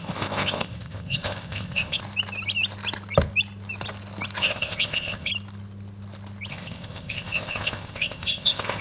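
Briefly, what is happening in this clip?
A group of 15-day-old chicks peeping in many short, high chirps while they feed, with scattered sharp taps of beaks pecking on a china saucer. A steady low hum runs underneath.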